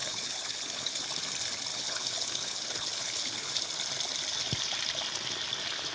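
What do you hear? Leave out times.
Water gushing and splashing steadily as it pours down into a muddy earthen channel.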